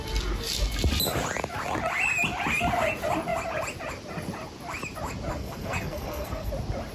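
Guinea pigs giving a quick run of short squeaks, several a second, starting about a second in and tailing off after about six seconds.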